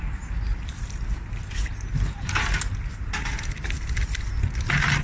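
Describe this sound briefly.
Rustling and scattered crackles of dry leaves, twigs and rotten wood as a dog roots through a brush pile along a fence and logs are shifted by hand, over a steady low rumble.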